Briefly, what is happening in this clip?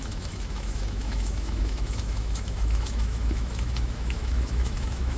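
Rain falling on foliage.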